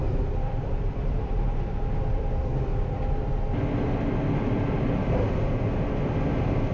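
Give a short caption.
John Deere 9500 combine running steadily while harvesting soybeans: a constant machine drone carrying several steady tones.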